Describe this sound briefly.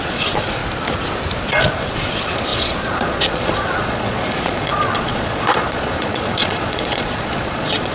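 Knobby motorcycle tyre being levered onto a spoked rear rim by hand: scattered clicks and knocks of steel tyre levers against the rim and tyre.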